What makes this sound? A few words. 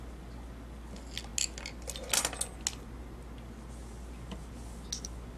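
sewing machine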